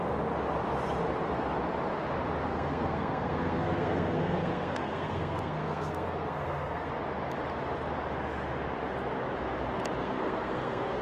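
Steady road traffic noise from vehicles crossing the road bridges and the nearby highway: a continuous rumble of engines and tyres, with a few faint ticks.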